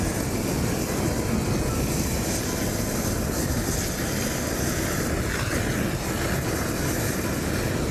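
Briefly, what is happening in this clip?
Homemade air-atomized kerosene burner firing: a loud, steady rushing noise from the flame and the atomizing air jet, unbroken throughout.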